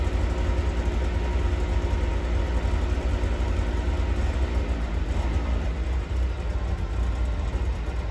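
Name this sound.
snowmobile engine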